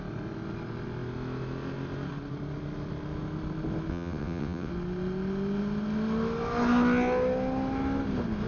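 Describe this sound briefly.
KTM RC390's single-cylinder engine pulling away and accelerating up through the gears.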